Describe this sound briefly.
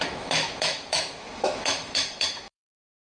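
Hammer striking a pipe sleeve used as a bearing driver, seating a new bearing into a John Deere 535 baler roller.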